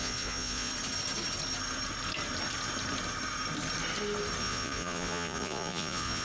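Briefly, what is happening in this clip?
Kitchen tap running into a steel sink while dishes are washed by hand, with a few sharp clinks.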